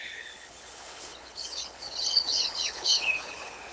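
Birds chirping in short high calls, starting about a second in, over a steady hiss of rushing water.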